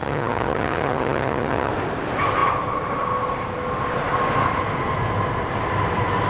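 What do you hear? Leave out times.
Airbus A350-900's Rolls-Royce Trent XWB turbofan engines running loud, a steady jet roar.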